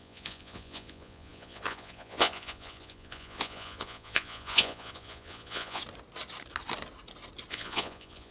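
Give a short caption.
Packaging being handled and opened: crinkling and tearing with many short sharp clicks and taps.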